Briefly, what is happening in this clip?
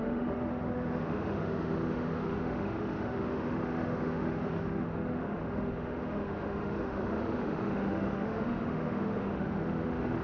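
A Husqvarna LTH 174 ride-on lawn tractor's petrol engine and the towed ATV flail mower's own engine running steadily together while mowing grass, a loud even drone with no change in pitch.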